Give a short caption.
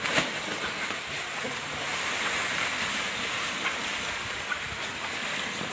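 Loose dry bedding poured from a woven plastic feed sack onto a concrete floor.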